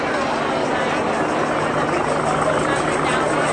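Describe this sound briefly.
A street crowd talking all at once: many overlapping voices in a steady babble.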